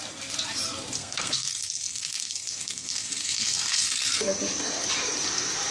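Hot oil sizzling and crackling under bread sandwiches shallow-frying on a flat griddle. The crackle grows denser and louder in the middle. About four seconds in it changes to a steadier, evener sizzle with a thin high tone.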